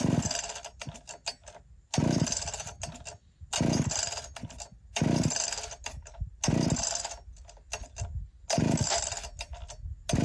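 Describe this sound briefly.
Two-stroke Pioneer P60 chainsaw being pull-started by its recoil starter.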